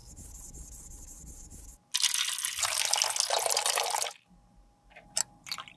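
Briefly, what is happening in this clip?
Close-miked handling sounds of a lipstick tube and small tools: scattered light taps and clicks.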